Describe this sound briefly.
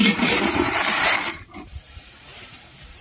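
Hands scrubbing and rinsing bael fruits in a steel bowl of water, with irregular splashing and sloshing.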